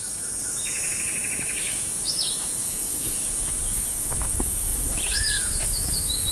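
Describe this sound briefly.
Forest ambience.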